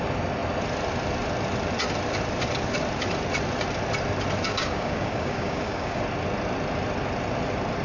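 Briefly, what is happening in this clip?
Steady cockpit noise of a Boeing 737 Classic flight simulator in a climb at climb thrust: a continuous engine and airflow rush.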